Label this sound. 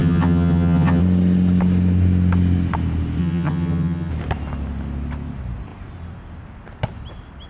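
basketball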